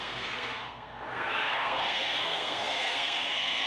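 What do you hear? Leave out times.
BMW 3 Series coupe powersliding, its rear tyres spinning and squealing on the pavement with the engine held at high revs.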